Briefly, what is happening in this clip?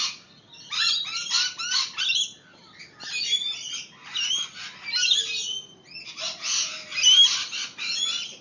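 Rainbow lorikeets calling at close range.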